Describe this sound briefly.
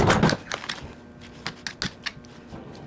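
A metal fork stirring sliced raw beef, a raw egg and marinade on a plate: many quick clicks and taps of the fork against the plate, with wet squishing of the meat.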